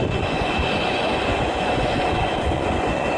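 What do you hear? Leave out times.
Distant jet airliner engines running with a steady whine over a broad rushing noise.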